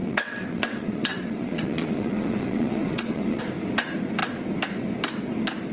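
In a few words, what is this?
hammer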